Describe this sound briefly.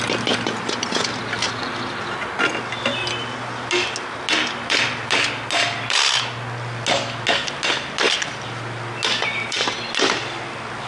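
Steel tongs digging through loose casting sand in a metal bucket and gripping a fresh aluminum casting.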